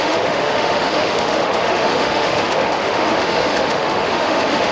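Long string of 1/29-scale model coal hoppers with steel wheels rolling past on 45 mm garden-railway track: a steady rolling noise with light, irregular clicks of wheels over the rail joints.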